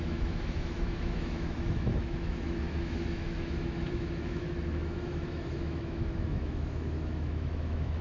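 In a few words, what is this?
grader engine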